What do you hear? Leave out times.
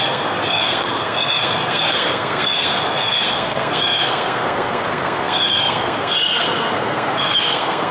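Himalayan bulbul calling.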